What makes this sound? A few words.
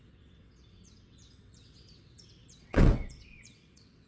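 toy loading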